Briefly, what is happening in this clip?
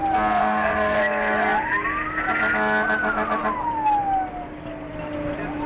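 Fire engine siren wailing.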